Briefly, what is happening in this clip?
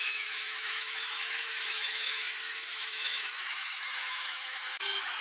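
A drill-driven sanding disc grinds a steel blade: a steady gritty hiss of abrasive on steel over a motor whine that wavers in pitch as the blade is pressed on and eased off.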